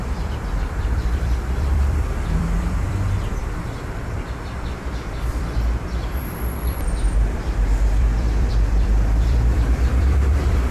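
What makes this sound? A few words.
sparrow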